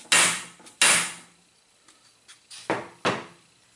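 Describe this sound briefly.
Non-marring hammer striking a stainless steel knife blade laid on the anvil surface of a cast iron bench vise, to straighten the blade's bent point.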